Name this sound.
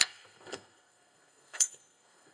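spray gun knob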